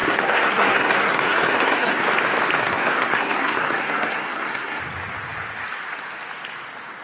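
Audience clapping, a dense patter of many hands that thins out and fades away over the second half.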